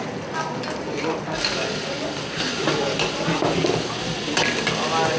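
Metal spatula scraping and knocking against a steel wok while ground chili paste sizzles in hot oil, stir-fried over a gas flame. The strokes come irregularly, with a few louder knocks in the second half.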